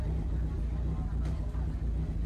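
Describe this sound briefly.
Motorcycle engine idling steadily with a deep, even rumble.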